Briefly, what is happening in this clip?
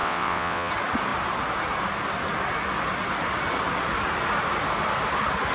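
Distant rumble of an approaching freight train, a PKP Cargo ET22 electric locomotive hauling container flat wagons.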